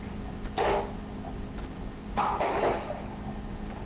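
Glass bottle being broken, with pieces of glass dropped into a bag-lined trash bin: a sharp, noisy burst about a second in and a second, longer cluster of clatter about two and a half seconds in.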